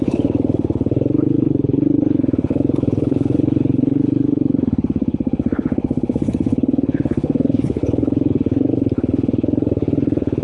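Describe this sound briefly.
Beta off-road dirt bike engine running steadily while riding along a trail, with a few brief knocks.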